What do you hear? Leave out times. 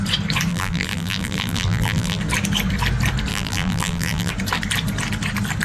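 A dog lapping water from a plastic tray.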